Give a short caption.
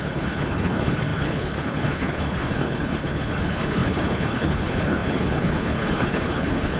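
Bajaj Pulsar N160's single-cylinder engine under way.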